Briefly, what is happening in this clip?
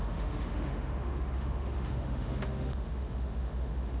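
Portable camping gas stove burning with a steady low roar, with a few light clinks of cookware.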